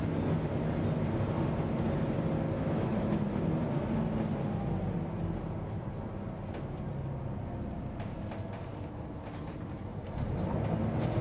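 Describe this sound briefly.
Volvo B7TL double-decker bus's diesel engine running, with the loud cooling fan's steady drone, heard from the upper deck.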